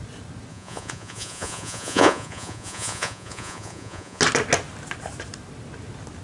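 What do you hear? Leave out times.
Clicks, knocks and rattles of a Planet Eclipse Geo3 paintball marker and its compressed-air tank being handled and fitted together.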